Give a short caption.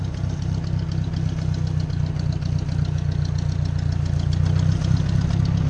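Ford 640 tractor's four-cylinder engine running at a steady idle.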